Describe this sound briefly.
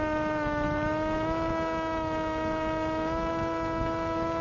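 Electric motor and propeller of an FPV model aircraft, heard through its onboard camera.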